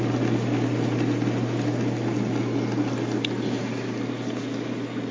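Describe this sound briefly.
Small brewing pump running with a steady hum as wort rushes through the transfer line and its in-line sight glass.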